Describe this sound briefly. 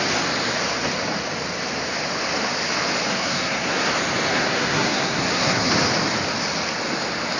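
Sea surf.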